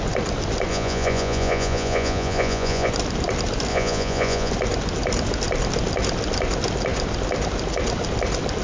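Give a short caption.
Meccano-built Stirling engine running steadily.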